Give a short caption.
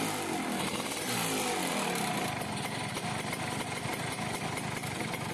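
Yamaha F1ZR's two-stroke single-cylinder engine running through aftermarket racing exhausts, held around idle with the throttle blipped so the revs rise and fall.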